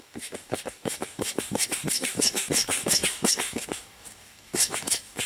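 Bellows foot pump inflating an air mattress, worked fast in a quick run of puffs of air with small squeaks; it stops about three and a half seconds in and starts again near the end.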